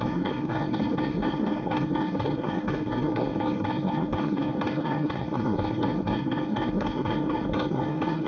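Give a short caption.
A narrowboat's National 2DM two-cylinder diesel engine running steadily with an even, fast beat as it drives the boat along.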